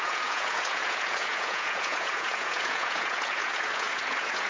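A large audience clapping steadily, a sustained round of applause.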